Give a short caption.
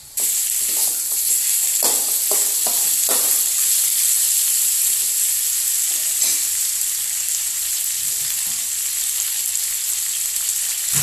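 Chicken pieces sizzling in a dark sauce in an aluminium wok, with a metal spatula scraping and knocking against the pan now and then.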